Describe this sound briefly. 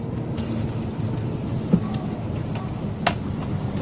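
Engine and road noise of a highway coach bus heard from inside the cabin.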